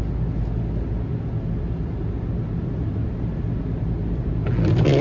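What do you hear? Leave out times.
Steady road noise and engine hum of a car driving on a wet highway, heard from inside the car.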